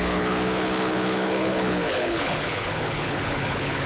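V8 Supercar V8 race engine on a dynamometer, held at high revs with its pitch creeping up. About two seconds in the revs drop sharply and it settles to running at low revs, around 2,500 rpm.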